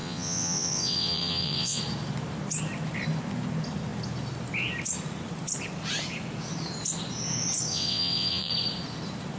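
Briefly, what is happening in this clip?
Birds chirping.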